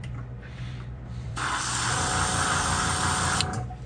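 Airbrush spraying paint through a stencil: one hiss of about two seconds that starts suddenly about one and a half seconds in and cuts off sharply, over a low steady hum.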